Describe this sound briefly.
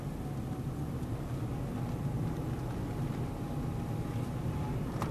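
Car interior noise while driving: a steady low engine and tyre rumble, with a faint thin whine that wavers slightly in pitch and a few brief knocks.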